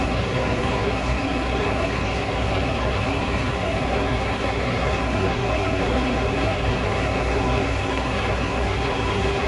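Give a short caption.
Cement mixer truck's diesel engine idling steadily, with several steady whining tones held over the engine note.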